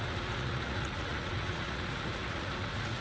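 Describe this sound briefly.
Sweet potato glass noodles with shrimp and carrots simmering in sauce in a wok: a steady bubbling sizzle over a low hum.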